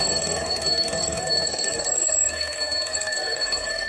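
Mechanical twin-bell alarm clock ringing: its hammer strikes rapidly back and forth between the two bells in one loud, continuous ring that cuts off at the end.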